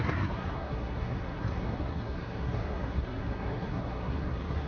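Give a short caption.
Downtown street traffic with a heavy vehicle running close by.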